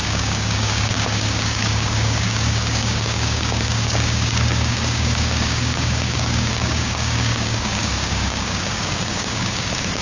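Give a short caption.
Steady patter of rain with many small sharp drop hits.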